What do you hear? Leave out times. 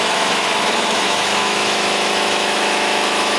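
Compressed-air shop equipment running steadily during a run-time test of a 3/8-inch air impact on an oil-free air compressor.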